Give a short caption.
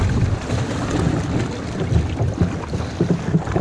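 A 12-foot canoe capsizing. Water sloshes and splashes.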